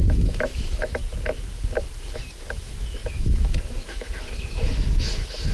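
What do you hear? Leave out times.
A person walking through grass: heavy footfalls, rustling and handling noise close on the camera microphone.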